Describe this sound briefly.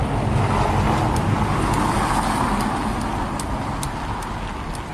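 A road vehicle passing on a wet street.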